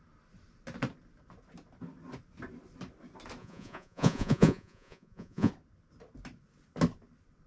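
Knocks and clatter of hard objects being handled while a couple of batteries are fetched: a string of separate bumps, with the loudest cluster about halfway through.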